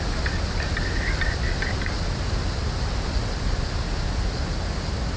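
Wind buffeting the microphone, a steady low rumble with hiss, and a few faint light clinks about half a second in.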